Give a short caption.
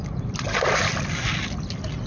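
Water sloshing and trickling.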